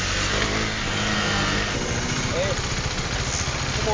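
Husqvarna Svartpilen 401's single-cylinder engine running as the bike rolls through traffic, settling into a slower, even pulsing at low revs in the second half as it comes to a stop, with wind noise on the microphone.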